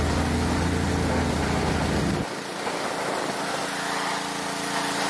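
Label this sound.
engine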